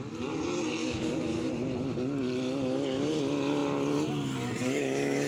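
Engines of 1600cc off-road race buggies running under racing load, their pitch wavering up and down as the throttle changes.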